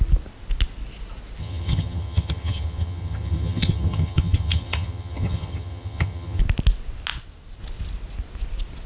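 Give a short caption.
Close-miked wet mouth sounds: lips smacking and clicking while sticky with lip gloss.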